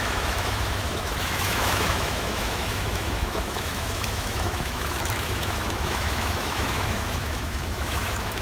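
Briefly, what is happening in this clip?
Small sea waves lapping at a rocky, shingly shore: a steady wash of water that swells gently a few times.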